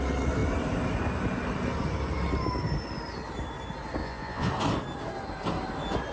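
Caterpillar 992C wheel loader's V12 diesel engine running under load as the bucket is raised and tipped, with a high whine that wavers slightly in pitch. A sharp knock about four and a half seconds in, followed by a couple of fainter knocks.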